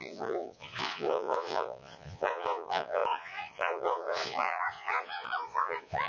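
Several dogs barking and yipping over one another, many calls a second without a break, alarm barking at a bear attacking them from a backyard wall. Heard through a home surveillance camera's microphone.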